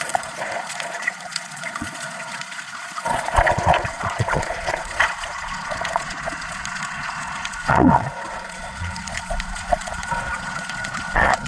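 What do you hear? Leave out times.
Underwater sound picked up by a submerged camera.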